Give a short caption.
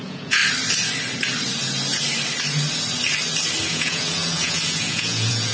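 Starter motor, its grounded carbon brush holder just repaired, run on the bench off a car battery.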